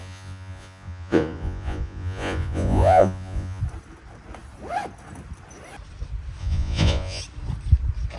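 A dog whining in short whimpers that rise and fall in pitch, about three and five seconds in, with a few sharp knocks between them.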